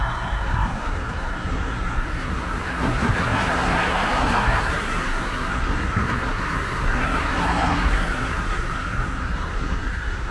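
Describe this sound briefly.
City street ambience: a steady wash of road traffic from cars passing along a busy road.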